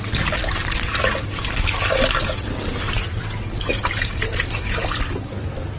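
Water running from a kitchen tap into a sink while a mixing bowl is washed by hand under it, the flow splashing unevenly; it thins out near the end.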